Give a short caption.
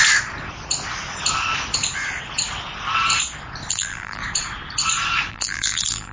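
Small striped squirrel (a chipmunk) chirping.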